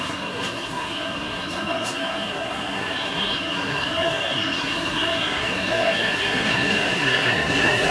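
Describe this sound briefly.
Electric commuter train going by close at hand. A motor whine rises in pitch as it builds up, and the train's rumble grows loud.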